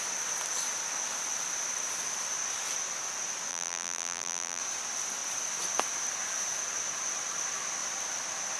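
Insects singing in a steady high-pitched drone over a soft hiss, with one brief click about five and a half seconds in.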